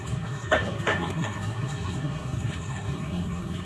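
Water from an aquarium top filter splashing and trickling steadily into the tank, with two brief faint sounds about a second in.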